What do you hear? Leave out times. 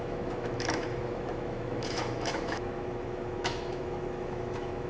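Scattered light metal clicks and taps of a wrench on the carburetor mounting nuts of a small lawnmower engine as the carburetor is unbolted and worked loose.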